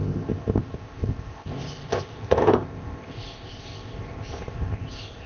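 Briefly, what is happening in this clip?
Small green parakeets calling in an aviary.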